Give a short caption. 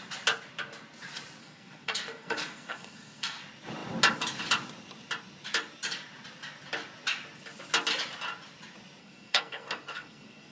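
A steel combination spanner clinking against the battery terminal nut and bolt as it is worked round and repositioned, in irregular sharp metal clicks.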